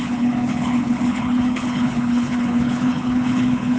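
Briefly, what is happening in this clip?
John Deere 8400i self-propelled forage harvester chopping maize, its engine and cutterhead running under load together with the tractor's engine alongside: a loud, steady drone with a strong low hum.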